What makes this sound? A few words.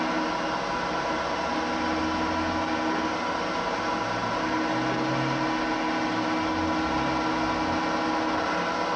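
milling machine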